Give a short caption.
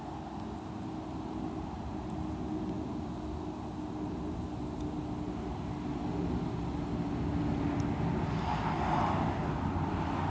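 A steady engine drone with a faint hum, slowly growing louder throughout, from a low-flying aircraft overhead and a car approaching along the road.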